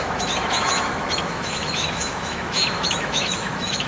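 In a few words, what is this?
songbird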